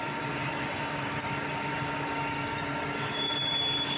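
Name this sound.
machinery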